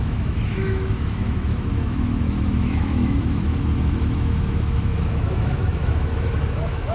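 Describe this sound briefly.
A motor vehicle's engine running steadily with a low rumble.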